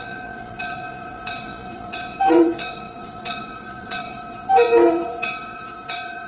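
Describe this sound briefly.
The bell of a CF7 diesel locomotive ringing steadily as the locomotive rolls slowly past on street trackage, growing louder as it draws near.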